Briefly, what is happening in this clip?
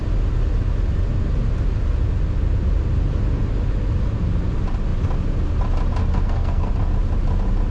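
Steady low rumble in the cockpit of a Boeing 737-800 with its CFM56-7B jet engines running.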